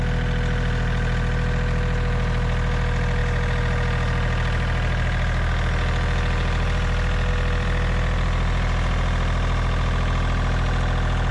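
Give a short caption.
John Deere compact tractor engine running steadily as the tractor drives slowly up close, growing slightly louder as it nears.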